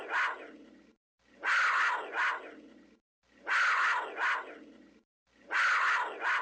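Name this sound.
panther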